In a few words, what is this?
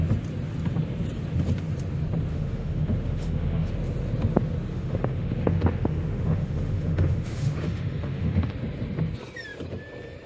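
vehicle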